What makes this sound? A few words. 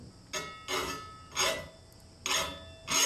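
metal file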